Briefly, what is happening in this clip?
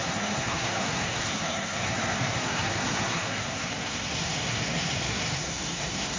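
Large log band saw running steadily as its vertical blade rips a teak log lengthwise into a slab.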